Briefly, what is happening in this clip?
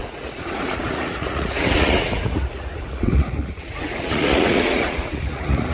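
Small Baltic Sea waves breaking and washing up a sandy beach.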